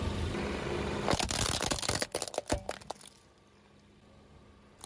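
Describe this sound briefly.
A car tyre rolling slowly over objects on asphalt and crushing them: cracks, crunches and snaps of breaking plastic and ceramic, with the tyre grinding on the road.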